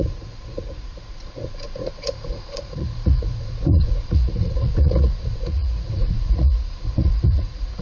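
Irregular low thumps and knocks from hands handling parts and a cable among the engine bay's plastic components, loudest about three and a half seconds in.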